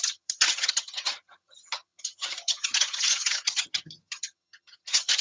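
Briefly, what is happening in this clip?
Cellophane-wrapped trading card packs crinkling as they are handled and stacked, in a run of short crackly rustles with brief pauses.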